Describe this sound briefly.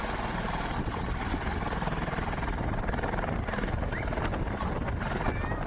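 Light helicopter hovering and manoeuvring low over the ground, its rotor and engine making a loud, steady noise close by. The noise starts abruptly.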